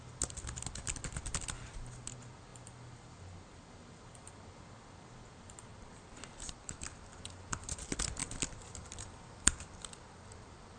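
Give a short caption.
Typing on a computer keyboard in several short bursts, with single mouse clicks in between.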